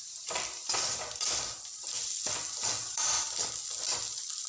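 A perforated metal skimmer spoon scraping and stirring a mashed potato and paneer mixture around a metal kadhai. It comes as a run of quick, uneven strokes, about two or three a second, that stop near the end.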